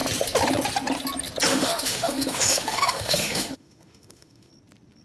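Hamster wheel spinning and clattering as a round hamster tumbles out onto its bedding, with rustling, knocks and short squeaks. It cuts off suddenly a little under four seconds in, leaving only faint ticks and high chirps.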